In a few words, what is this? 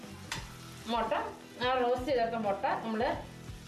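spoon scraping pan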